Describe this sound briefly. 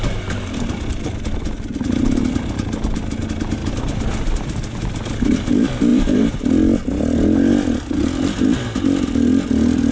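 Enduro dirt bike engine revved up and down in short, repeated throttle bursts, the pitch climbing and dropping again and again.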